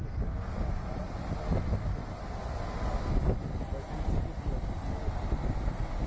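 Wind buffeting the phone's microphone: a loud, steady low rumble.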